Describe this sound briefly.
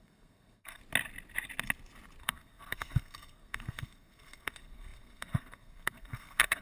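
Footsteps crunching through dry leaf litter and snapping twigs.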